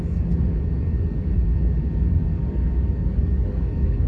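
Cabin noise inside an Airbus A321-211 airliner: the steady low rumble of its CFM56 jet engines and the airflow, with faint steady tones above it.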